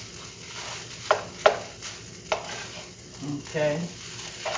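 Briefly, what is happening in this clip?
Fried rice with shrimp and ham sizzling in a skillet while a utensil stirs it, scraping and tapping against the pan at irregular intervals.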